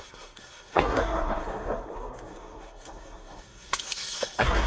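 Two heavy explosions in a firefight, about three and a half seconds apart. Each is a sudden deep boom that rolls on and dies away over a second or more, with a few faint sharp cracks between them.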